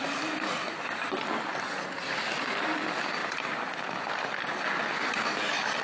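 Ice hockey play: skate blades hissing and scraping on the ice, with sharp clacks of sticks striking the puck and ice several times, and faint voices of players.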